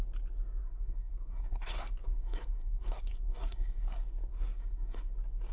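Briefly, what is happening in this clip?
A person biting and crunching crisp chips and chewing them close to a lapel microphone. The sharp crunches come in dense runs, with a sparser stretch mid-way, over a steady low hum.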